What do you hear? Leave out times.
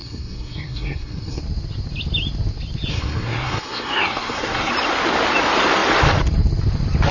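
Rushing, splashing water from pool fountains, deck jets and spillways, a steady noisy wash without a beat or tune.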